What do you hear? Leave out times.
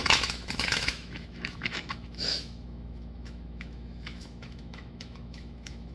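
A tarot deck being shuffled by hand.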